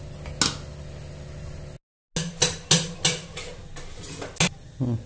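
A ladle stirring thick idli batter in a steel vessel, knocking against it once about half a second in, over a steady low hum. After a brief break, a quick run of light clicks and taps and a soft knock near the end.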